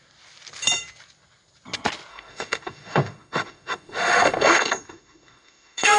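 Three-quarter-inch metal conduit legs scraping as they slide up out of holes drilled in a wooden box top, with knocks as they are set down. There is a short ringing clink about half a second in, and a louder ringing clang near the end as one pipe strikes the others.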